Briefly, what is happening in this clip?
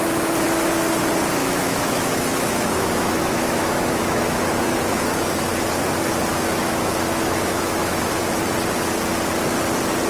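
Cummins VTA-28 turbocharged V12 diesel engine of a 600 kW standby generator set running steadily.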